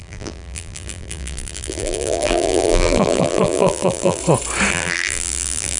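Brompton NANO conversion kit's front hub motor spinning up under pedal assist as the crank is turned by hand: faint clicking from the drivetrain, then a rising motor whine that breaks into about seven pulsing surges, each falling in pitch, at roughly three a second.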